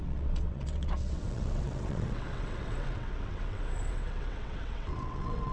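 Semi-truck engine running with a steady low rumble, a short air hiss about a second in, then a backup alarm beeping steadily from about four and a half seconds in as the truck starts reversing.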